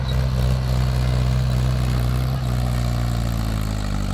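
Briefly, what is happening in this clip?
Mahindra 475 DI tractor's four-cylinder diesel engine running under load as the tractor works through loose, freshly dug soil in a trench.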